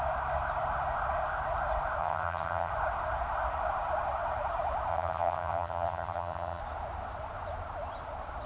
Srem, old slabbed road to the hospital - crickets, bells and ambulance
crickets and birds enjoying and mating on the summer morning, distant church bells, gentle wind, sliced with a ambulance springing out of the nearby hospital